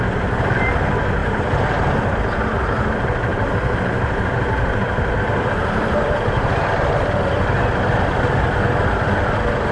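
Small single-cylinder 150 cc motorcycle engine idling while stopped at a traffic light, with steady street traffic noise around it; the engine sound swells near the end as the bike begins to pull away.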